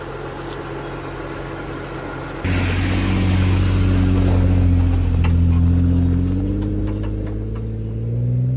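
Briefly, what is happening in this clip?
Jeep Wrangler engine crawling over a rocky trail in four-low, first gear.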